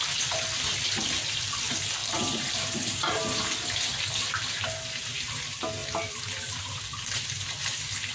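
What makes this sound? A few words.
frying eggs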